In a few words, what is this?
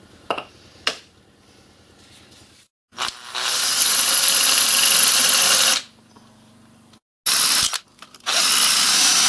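drill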